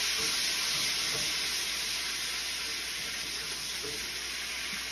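Garlic and olive oil in a skillet sizzling after a ladle of pasta water has been poured in to stop the garlic cooking, the sizzle slowly dying down.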